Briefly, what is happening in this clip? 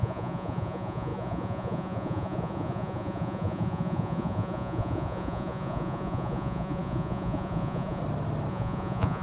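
Diesel railcar of a limited express train running under power, heard from inside the passenger car.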